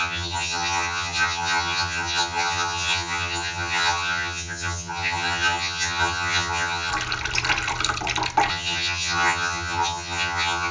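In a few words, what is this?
water tap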